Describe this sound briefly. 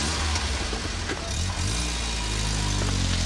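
A short sharp knock.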